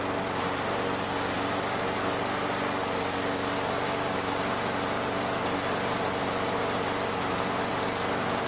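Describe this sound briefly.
Weed Eater push mower's small four-stroke engine running at a steady speed, warming up with fresh gas in the tank.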